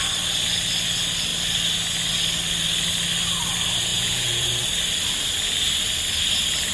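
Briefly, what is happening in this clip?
Steady high-pitched drone of rainforest insects.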